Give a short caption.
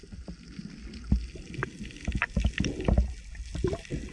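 Underwater sound picked up by a camera below the surface: a steady low rumble of moving water with many small crackles and clicks.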